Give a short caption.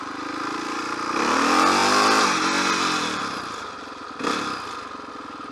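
Motorcycle engine running steadily while riding.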